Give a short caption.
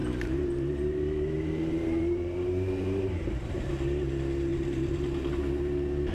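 Motorcycle engine and exhaust accelerating under load.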